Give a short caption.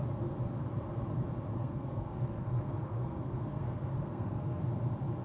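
Steady low rumble with a hiss above it, unchanging throughout; no bird calls stand out.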